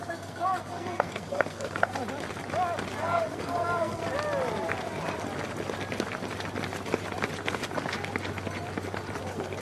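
Footfalls of many runners on pavement as a pack of race runners passes close by, the sharp footsteps growing denser in the second half. Spectators' voices and short cheers come through over them, mostly in the first half.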